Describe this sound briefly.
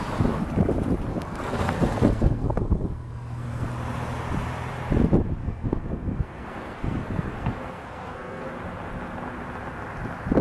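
Wind buffeting the microphone in irregular gusts.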